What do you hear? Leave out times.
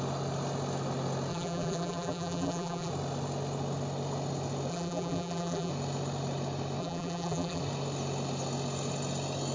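Deutz-Fahr Agrolux 50 tractor engine running steadily under load while pulling a rotary tiller, a constant low hum.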